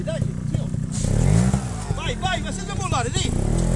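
Trials motorcycle engine revving as the bike climbs a step, the revs rising and falling about one and a half seconds in.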